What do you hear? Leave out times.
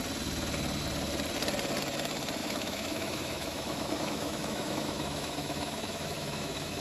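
Ridgid cordless drill driving a sheet-metal shear attachment, running steadily with a rapid chattering as it cuts through the rusty steel of a car's quarter panel around the wheel arch.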